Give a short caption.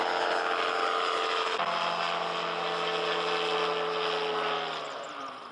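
Sportcopter Lightning gyrocopter flying by.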